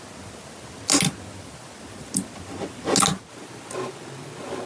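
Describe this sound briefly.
Soft slime being poked and pressed with fingertips, each poke giving a sharp sticky pop.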